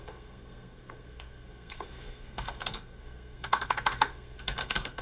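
Typing on a computer keyboard: a few single keystrokes, then quick runs of several keys about two and a half, three and a half and four and a half seconds in, as a short password is typed.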